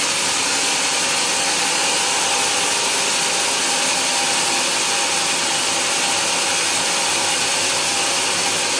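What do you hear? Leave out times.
Band sawmill running, its blade steadily cutting through a thick hardwood slab.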